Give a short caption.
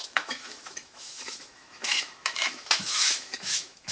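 Close-up chewing of a mouthful of crusty baguette with creamy meat salad.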